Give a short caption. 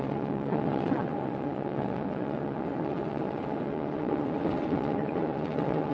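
Cabin noise inside a moving road vehicle: steady engine and road hum with a constant higher whine running through it.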